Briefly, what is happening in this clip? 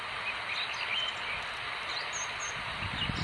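Outdoor ambience.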